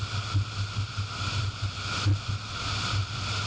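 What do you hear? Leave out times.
Car driving at highway speed.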